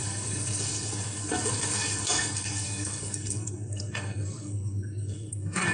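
Chicken curry sizzling and simmering in an aluminium pot with water just added, while a steel spoon stirs it. There is a steady hiss, and the spoon knocks against the pot a few times, the loudest knock near the end.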